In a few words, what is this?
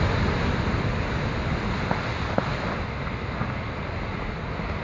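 ocean waves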